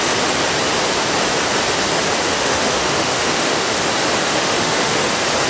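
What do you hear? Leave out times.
Mountain stream rapids: white water rushing steadily over rocks in an unbroken, even rush.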